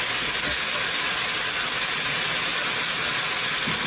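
Chicken drumsticks sizzling in a stovetop pot: a steady, even hiss.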